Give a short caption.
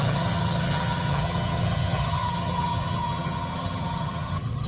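A Farmall Cub's four-cylinder flathead engine runs steadily as the tractor drives, heard in a few separate takes whose sound changes abruptly.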